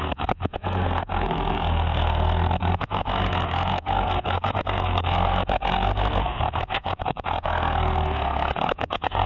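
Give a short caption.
Engine of a vintage grey Ferguson tractor on half-tracks running hard and steadily under load as it crawls over logs and brush. The recording is loud and distorted, breaking up in many brief dropouts.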